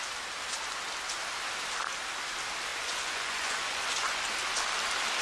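Steady rushing hiss of a flowing creek, with a few faint ticks.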